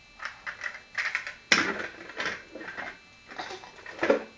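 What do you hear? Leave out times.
A baby handling and tapping a cardboard toy box: a run of rustles and sharp clicks, two of them louder.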